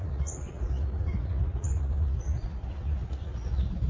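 Northern cardinals giving several short, sharp, high chip notes, each dropping slightly in pitch, over a steady low rumble.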